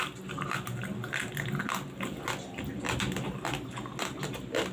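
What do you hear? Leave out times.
Close-up chewing of raw, uncooked Dinurado white rice: a dense run of sharp, dry crunches.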